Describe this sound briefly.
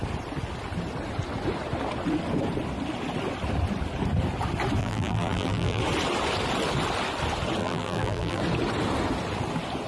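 Small sea waves washing against a rocky shoreline.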